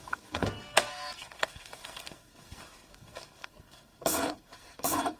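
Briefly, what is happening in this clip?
Parts of a Videojet 6420 thermal transfer printer being handled at its ribbon mandrel.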